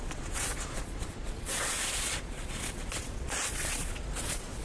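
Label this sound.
knife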